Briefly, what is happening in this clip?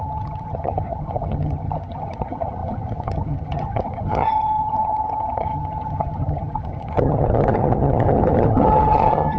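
Underwater sound: water rushing and bubbling.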